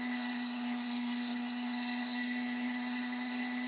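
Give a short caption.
Electric rotary tool (rated to 38,000 rpm) running free with a small mounted abrasive point, turning at about 14,000–15,000 rpm on a low speed setting.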